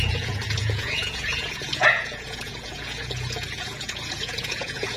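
Koi splashing at the pond surface as they feed on floating pellets, over a steady wash of water. A dog barks once, sharply, about two seconds in.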